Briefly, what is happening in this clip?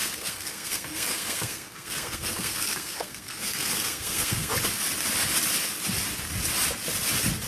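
Thin plastic bags crinkling and rustling as a Pembroke Welsh corgi and a kitten tussle in and around them.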